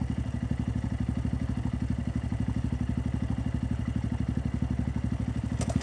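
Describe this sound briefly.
Yamaha MT-03's 660 cc single-cylinder engine idling through an aftermarket Takkoni slip-on silencer with a steady, loud thump.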